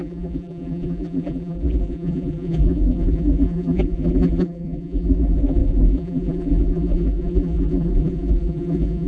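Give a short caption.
Steady low rumble of wind buffeting the microphone and tyres rolling on a concrete path while riding a Trek Navigator 2.0 comfort bike.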